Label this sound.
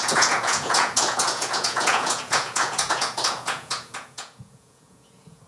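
audience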